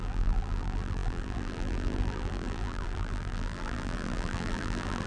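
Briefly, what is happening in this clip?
Emergency vehicle siren in a fast warbling yelp.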